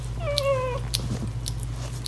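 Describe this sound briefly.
Miniature Schnauzer puppy whimpering in short, high, falling squeals, about half a dozen spread through, among faint clicks and chewing sounds at a bowl of wet puppy mash.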